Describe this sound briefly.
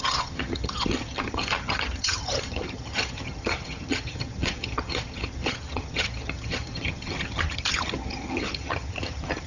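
Close-miked chewing and biting of grilled pork ribs: many small crunches and wet clicks as the meat is bitten and chewed.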